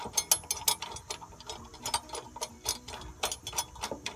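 Socket ratchet clicking in quick, uneven runs of strokes as a running-board bracket bolt is turned into the truck's frame.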